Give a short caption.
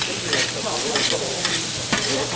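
Stir-fried noodles sizzling on a hot pan, with utensils clacking and scraping against the metal many times as the noodles are tossed.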